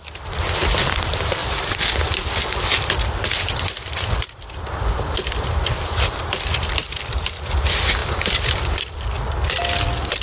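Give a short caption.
A Ka-Bar USN Mark 1 knife chopping repeatedly at a dead branch: a string of irregular sharp chops and cracks of wood, with short pauses between runs of strokes.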